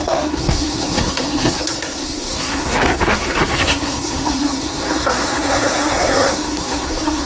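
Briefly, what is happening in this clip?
Metal lathe running steadily while a twist drill in the tailstock chuck is fed into the spinning steel part, drilling a half-inch hole, with a few sharp knocks and a stretch of cutting hiss late on.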